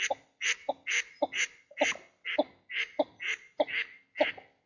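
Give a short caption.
Northern shovelers calling.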